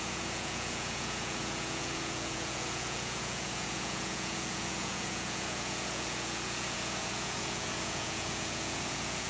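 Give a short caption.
Touchless car wash machine running through a wash: a steady machine hum under the hiss of high-pressure water jets spraying over a car.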